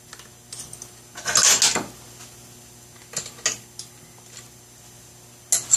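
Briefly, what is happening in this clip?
Metal tooling being handled at a small mill with the spindle stopped.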